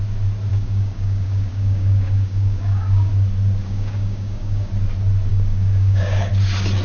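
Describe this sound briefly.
A steady low electrical-type hum, with a faint voice in the background.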